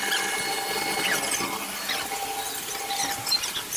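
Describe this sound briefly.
Silk reeling machine running, its rotating reels and spindles squeaking as raw silk winds onto them: many short high squeaks over a steady faint whine.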